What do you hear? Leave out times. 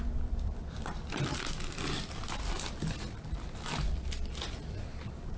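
Plastic wrapping being torn and crinkled off a sealed trading-card hobby box by gloved hands, in a handful of short, quiet bursts.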